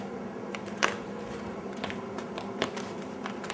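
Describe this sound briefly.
A kitten's paws and claws tapping and scratching faintly on a wooden floor and on cloth as it plays.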